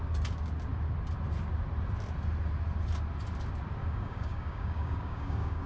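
Steady low mechanical hum, with light clicks and crinkles of plastic takeout containers and utensils being handled.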